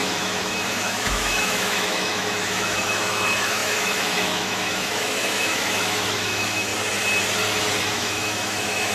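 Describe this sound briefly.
Sebo Automatic X4 upright vacuum cleaner running steadily as it is pushed over carpet: a constant motor hum with a thin high whine on top.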